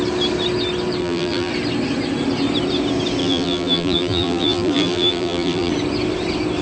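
A brood of young northern bobwhite quail chicks peeping continuously, a dense chorus of short high chirps. A steady low hum runs underneath.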